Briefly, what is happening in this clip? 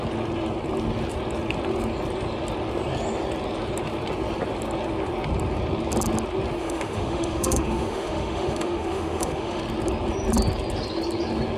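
Bicycle rolling along a paved cycle track: steady tyre and rolling noise, broken by scattered sharp knocks and rattles from bumps in the path.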